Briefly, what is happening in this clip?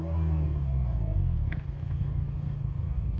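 A car creeping forward with its engine running in a low, wavering rumble while its tyre rolls over and squashes small objects: a mesh-covered squishy ball, a wrapped snack and a spiky rubber ball. Crackling and rustling with a few sharp cracks, in several separate clips.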